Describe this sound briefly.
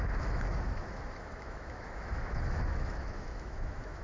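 Gusty wind buffeting the outdoor nest-cam microphone in a snowstorm.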